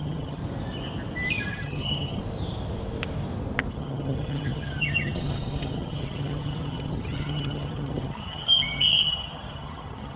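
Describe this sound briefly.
Outdoor ambience of small birds chirping now and then over a low steady rumble.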